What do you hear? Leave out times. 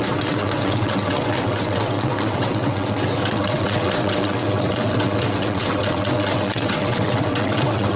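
Commercial spiral dough mixer running: a steady motor hum with a rapid, even clatter as the spiral hook kneads a large batch of bread dough in its steel bowl.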